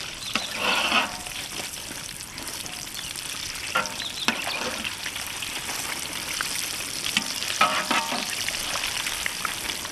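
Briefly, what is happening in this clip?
Batter-coated egg chops deep-frying in hot oil in a kadai.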